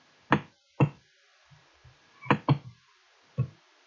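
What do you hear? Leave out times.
Computer mouse clicking: about seven short, dull clicks, some in quick pairs, while the PDF eraser tool is used on a line drawn on a graph.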